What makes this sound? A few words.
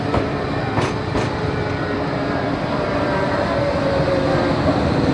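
vehicle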